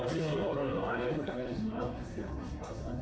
tea, cafe Čajek, slovenska ulica, maribor - one of the afternoons
Maribor, Slovenia, 8 January 2015